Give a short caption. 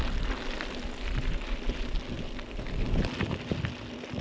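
Bicycle tyres rolling over a rough country track, a steady crackling noise.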